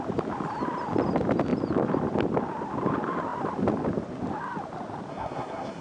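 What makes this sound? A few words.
wind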